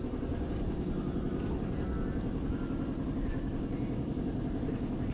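A steady mechanical rumble, even and unbroken.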